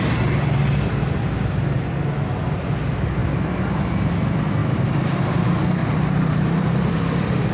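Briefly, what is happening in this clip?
Steady traffic noise on a busy street: cars and motorcycles passing, their engine hum swelling a little as vehicles go by.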